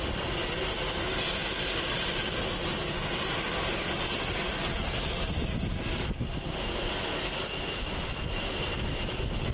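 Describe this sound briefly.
Airbus A340-600 jet airliner's engines running at approach power, a steady rumbling roar that holds level throughout.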